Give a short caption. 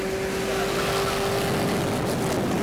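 Cars accelerating hard side by side on a highway in a roll race, heard from inside one car.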